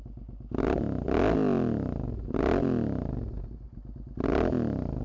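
Suzuki SV650 V-twin with an aftermarket Dan Moto exhaust idling, then revved three times, each rev rising in pitch and dropping back to idle; a deep rumble.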